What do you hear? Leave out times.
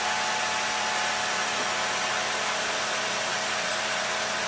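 Steady machine hiss with a faint hum underneath, unchanging throughout.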